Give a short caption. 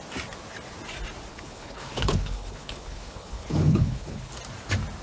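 A large old window being worked loose from its wall opening by hand: a series of knocks, bumps and creaks as the frame shifts against the framing.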